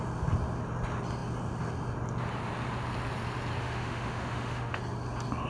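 Steady background rumble with a constant low hum and no distinct events.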